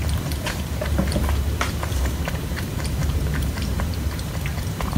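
Adult cat eating from a plastic tub: faint, irregular chewing clicks.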